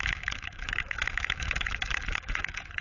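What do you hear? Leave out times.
Onboard sound of a Traxxas RC car driving over snow: the motor and drivetrain whir while the tyres churn snow, picked up close by the mounted camera.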